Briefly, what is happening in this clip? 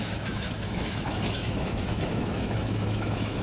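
PHA-20 diesel locomotive running close alongside with a steady low engine drone that grows louder as it draws level, over the rumble of train wheels on the rails.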